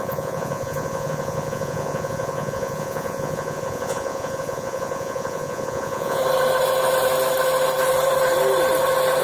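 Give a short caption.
CNC lathe turning a threaded rotary-connection pin while a coolant-flooded boring bar cuts inside the bore.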